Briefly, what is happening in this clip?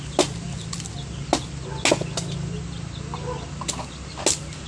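A bolo knife being driven into an upright length of bamboo to split it.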